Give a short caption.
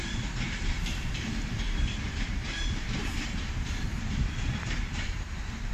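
Class 390 Pendolino electric train pulling away and receding: a steady low rumble from the train on the track, with occasional faint clicks of wheels over rail joints.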